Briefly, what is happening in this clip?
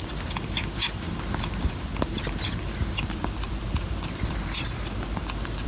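Ferret licking and chewing Christmas pudding and cream from a bowl.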